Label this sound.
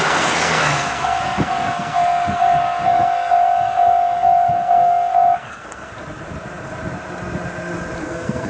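level crossing bell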